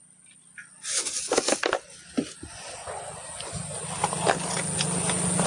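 Water splashing briefly in a basin about half a second in, then a metal spoon clicking and scraping in a plastic bowl as flour batter is stirred, growing louder toward the end.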